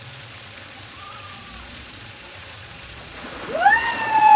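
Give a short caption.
Steady rushing noise like running water.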